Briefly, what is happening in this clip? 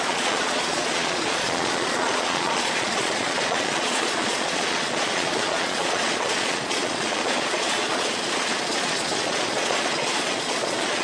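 Passenger train coaches rolling on the track: a steady clickety-clack of wheels over the rail joints, with a faint wheel squeal in the later part as the train takes the curves.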